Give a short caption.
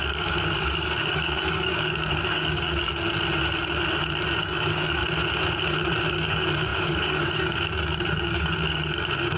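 Steady loud drone of a flying-fox zipline trolley running at high speed along its steel cable, its pulleys whirring with wind rushing past.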